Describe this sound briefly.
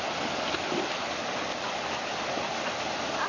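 Steady rush of flowing water.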